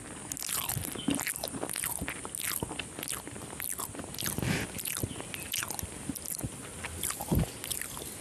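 Close-miked chewing of a mouthful of chicken biryani, with wet smacks of the lips and mouth about two or three times a second.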